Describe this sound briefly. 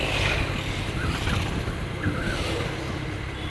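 Steady low rumble of wind buffeting the microphone of a rider on a moving TVS Ntorq scooter, with the scooter's engine and road noise underneath.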